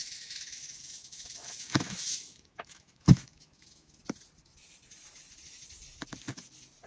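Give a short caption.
Handling of a glass bottle and craft materials over a plastic bag: scattered sharp taps and clicks, with stretches of soft rustling and brushing.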